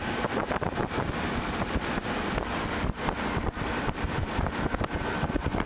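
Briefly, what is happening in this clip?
Wind buffeting the microphone on a speeding motorboat in rapid, irregular gusts, over the steady drone of the boat's motor.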